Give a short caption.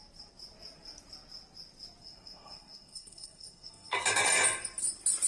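A cricket chirps in an even, rapid pulse.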